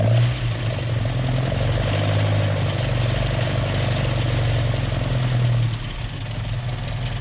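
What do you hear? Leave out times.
Alfa Romeo Giulia's Nord twin-cam four-cylinder engine running.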